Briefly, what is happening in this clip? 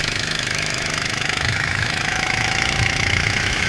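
Racing kart engine running hard at race pace, heard from the onboard camera with wind rush, its sound swelling and easing as the kart goes through the corners.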